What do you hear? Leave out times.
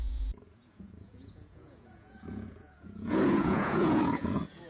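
A leopard trapped in a wire cage snarling.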